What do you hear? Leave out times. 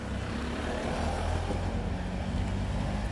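A motor vehicle engine running.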